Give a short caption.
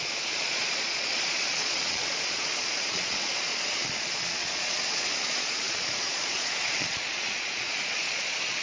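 Waterfall plunging into a rock pool.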